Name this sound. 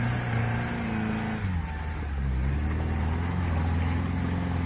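car engine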